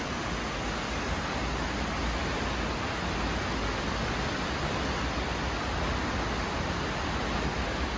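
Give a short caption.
Swollen urban stream in flood after heavy rain: fast brown floodwater rushing through the channel in a steady, loud rush, with a low rumble that swells and fades underneath.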